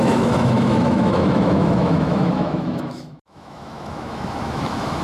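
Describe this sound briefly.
British Airways Boeing 787-8's twin Rolls-Royce Trent 1000 jet engines, loud as it passes low overhead.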